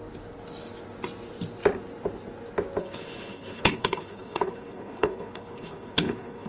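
Irregular sharp metallic clicks and clinks of hand tools against bicycle parts, about a dozen over several seconds.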